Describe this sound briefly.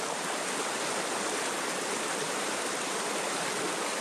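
Mountain stream rushing over boulders: a steady rush of white water with no breaks.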